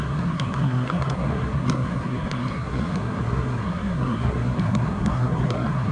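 Bombardier Dash 8 Q400's two turboprop engines running at low power as the airliner taxis and turns onto the runway: a steady propeller hum with a low, even tone.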